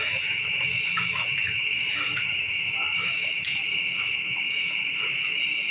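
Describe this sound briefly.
Steady, continuous chirring of crickets, with scattered faint clicks and smacks from eating rice and fried chicken by hand off a plate.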